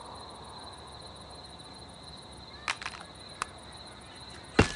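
Crickets chirping: a faint steady trill with a fast pulsing chirp higher up. A couple of soft clicks come about three seconds in, and a louder knock near the end.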